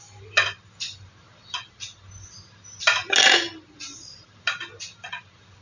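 Light clinks and knocks of a kitchen knife on a wooden board and of hands in an aluminium tray while melinjo skins are handled. The loudest knock comes a little over three seconds in.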